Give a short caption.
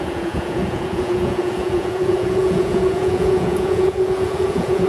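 JR 311 series and 313 series electric multiple units pulling out and accelerating past, with the traction motors giving a slowly rising whine over rumbling wheels and rail-joint clatter.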